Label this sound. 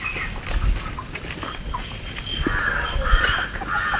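chicken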